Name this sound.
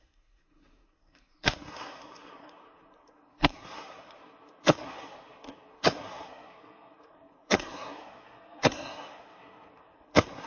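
pistol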